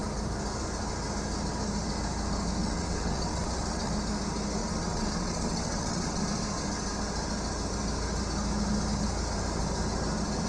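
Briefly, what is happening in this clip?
Caterpillar D7 3T crawler dozer's diesel engine running steadily while the machine travels, its steel tracks clanking and rattling.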